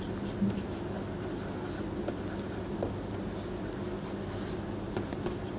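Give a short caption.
Stylus tapping and scratching on a tablet screen during handwriting: scattered light clicks at irregular intervals over a steady low hum.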